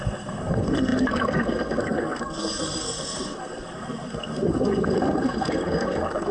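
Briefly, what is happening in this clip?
Scuba diver breathing through a regulator underwater.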